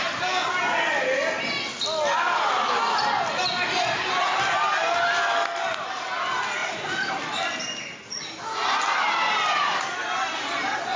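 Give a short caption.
A basketball bouncing on a gym's hardwood floor during live play, with players' footfalls, and many spectators' voices talking and shouting that echo in a large hall.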